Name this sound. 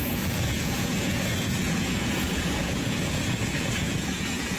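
train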